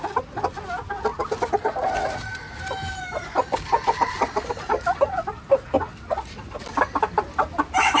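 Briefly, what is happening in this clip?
Ko Shamo bantam chickens clucking throughout.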